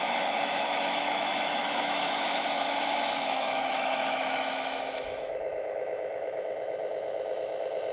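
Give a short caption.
Radio-controlled model construction machinery running.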